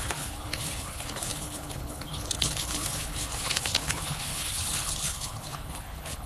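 Water poured from above, pattering and splashing onto loose soil and the leaves of a newly planted jackfruit seedling, thinning out near the end.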